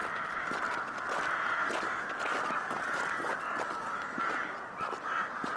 Lithuania, Utena, walk on the frozen lake with crows
city crows making their nests